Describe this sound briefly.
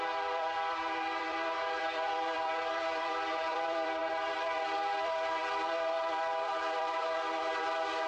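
Diesel freight locomotive's multi-chime air horn blowing a very long blast, a short one and another long one. After the horn stops, the train's rumble and wheel noise rise as it passes close by.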